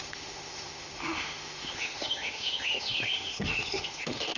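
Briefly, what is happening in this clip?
A songbird singing in three bursts of quick, high, down-slurred notes.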